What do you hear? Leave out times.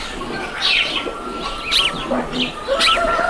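Small birds chirping continuously, with three longer drawn-out animal calls.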